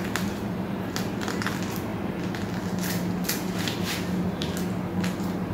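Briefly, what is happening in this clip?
Plastic piping bag crinkling and ticking irregularly as it is squeezed to pipe buttercream, over a steady low hum.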